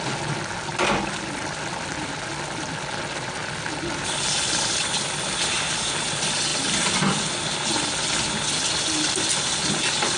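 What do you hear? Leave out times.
Soy-marinated chicken and vegetable stir-fry sizzling and bubbling steadily in a stainless steel pan as its liquid cooks down.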